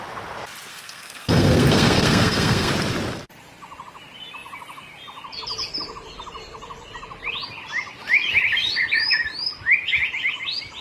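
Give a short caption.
Small birds chirping: clusters of short, quick, high chirps that come and go, over a faint steady drone.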